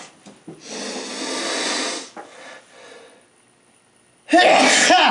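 A man sneezing hard near the end, a loud voiced sneeze with a strong burst of air. About half a second in, a long noisy rush of breath is heard, as in the build-up of a sneezing fit.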